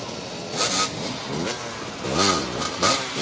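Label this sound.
motorcycle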